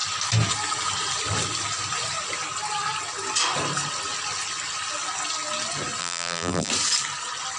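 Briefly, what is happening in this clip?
Coated chicken doughnuts deep-frying in oil, a steady bubbling sizzle, with metal tongs knocking against the pan a few times as the golden-brown doughnuts are turned and lifted out.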